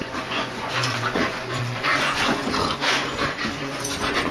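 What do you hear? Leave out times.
A Keeshond and a Finnish Lapphund play-fighting: low growls in short stretches with gaps between them, mixed with rushes of breathy panting.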